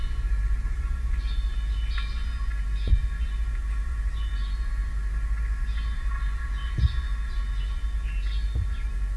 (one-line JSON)
{"title": "in the Forest Garden - rain collection tanks", "date": "2022-02-12 17:44:00", "description": "2 x 1500litre rain water harvesting tanks, one hydrophone in each, house sparrows, vehicles drive past on the lane.\nStereo pair Jez Riley French hydrophones + SoundDevicesMixPre3", "latitude": "52.29", "longitude": "1.16", "altitude": "55", "timezone": "Europe/London"}